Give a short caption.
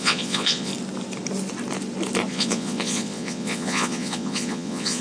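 A long-haired cat eating chunky wet cat food from a plate, with irregular wet smacks and clicks of chewing and licking. A steady low hum runs underneath.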